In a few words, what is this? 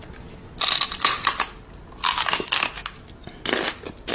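crunching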